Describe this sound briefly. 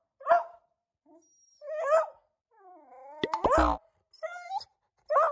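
Beagle barking and whining upward, about six short yelping calls that rise in pitch.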